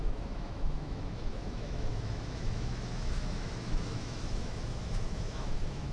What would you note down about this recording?
A Friday night walk around downtown Roanoke, Virginia. Binaural, Sony PCM-M10, MM BSM-8